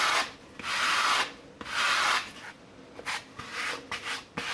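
Balsa wood block rubbed on 120-grit wet-and-dry sandpaper to round off its edges. Three long sanding strokes come in the first couple of seconds, then lighter, shorter scrapes.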